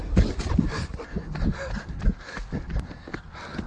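A runner's and a dog's footfalls on a dirt forest trail, an uneven run of thuds, with breathing and the body-worn camera jostling.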